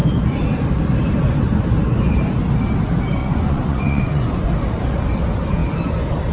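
Steady rumble of a Taiwan Railways Tze-Chiang express train running along the line, heard from inside the passenger carriage.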